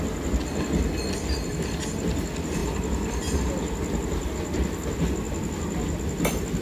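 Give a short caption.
Passenger train coaches rolling past along a station platform: a steady low rumble of wheels on the rails.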